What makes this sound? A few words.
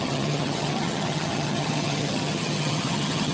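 vehicle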